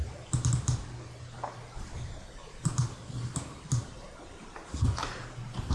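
Typing on a computer keyboard with mouse clicks: scattered single keystrokes, then a quicker run of keys as a password is typed near the end.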